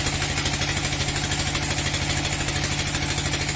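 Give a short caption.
Large sawmill band saw running steadily, its blade ripping lengthwise through a dry teak log.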